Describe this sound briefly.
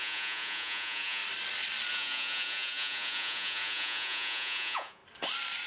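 Die grinder with a long-shank bit running steadily while grinding inside the cast-iron exhaust port of a small-block Chevy cylinder head: a high, steady whine over a grinding hiss.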